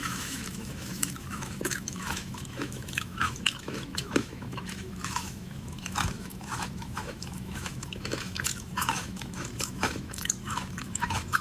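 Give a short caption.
A person biting and chewing frozen ice coated in matcha powder: dense, irregular crunching and crackling, close up, over a steady low hum.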